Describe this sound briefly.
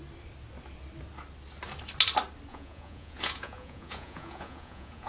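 Plastic clicking and knocking from a pneumatic Lego Technic garbage truck's rear compactor at work, as the packer sweeps scraps of foil and paper into the body. Irregular sharp clicks over a low hum.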